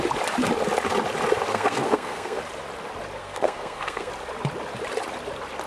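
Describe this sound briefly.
A shallow rocky stream rushing over stones while Labrador retrievers wade and splash through it.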